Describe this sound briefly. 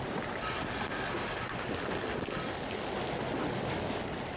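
Steady wash of sea and wind along a rocky shore, with a few faint clicks and knocks.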